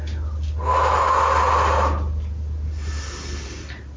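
A person breathing hard while doing resistance-band bicep curls: one long breath out about a second in, then a fainter breath near the end, over a low steady hum.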